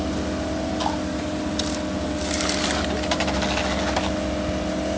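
Heavy-equipment diesel engine running steadily at a constant pitch, with a low hum under it. A few short scrapes and knocks come and go over it.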